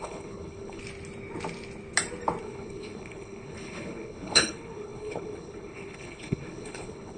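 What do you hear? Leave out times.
Metal spoon stirring mashed potato chokha in a glass bowl, with five sharp clinks of the spoon against the glass.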